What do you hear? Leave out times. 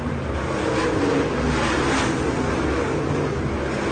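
Several V8 supermodified race cars running laps of the oval, their engines swelling loudly as cars pass close and fading between passes, with brief quieter spells.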